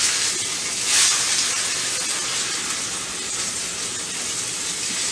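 Beef rump roast sizzling steadily as it browns in a hot skillet, with a brief louder flare of sizzle about a second in.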